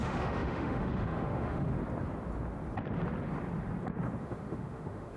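A 10-inch (No. 10, 30 cm) aerial firework shell bursting with a sharp boom, followed by a long rolling rumble as the report echoes. Two more sharp bangs come about three and four seconds in.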